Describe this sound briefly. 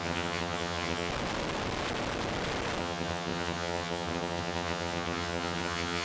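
Race kart at speed heard from an onboard camera: the engine note is buried under loud, steady wind noise on the microphone.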